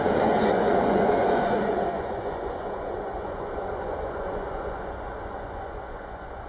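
Freight train's hopper wagons rolling past on the rails: a loud, even rush of wheels on track that drops about two seconds in as the last wagon goes by, then fades steadily as the train moves away.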